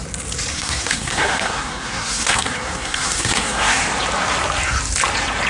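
Wet sand-cement lumps being crumbled and squeezed by hand in a basin of water: gritty crunching and crackling with scattered sharp snaps, two louder cracks near the middle, and wet squelching and splashing in the second half.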